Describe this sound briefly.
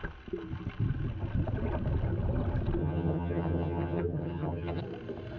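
Scuba diver breathing through a regulator underwater: slow breaths, each exhale a long low bubbling rumble, with quieter inhales between that carry a faint steady hum from the regulator.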